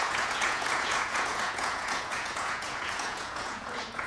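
Audience applauding, a dense run of clapping that dies away near the end.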